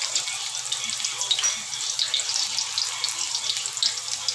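Chopped onion and garlic sizzling in hot oil in an aluminium wok as they are sautéed, a steady hiss scattered with small crackles.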